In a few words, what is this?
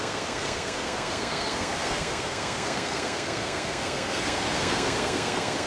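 killdeer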